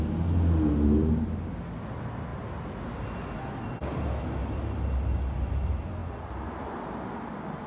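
A car engine accelerating, its pitch rising for about a second, loudest near the start. Then it fades into steady street traffic noise.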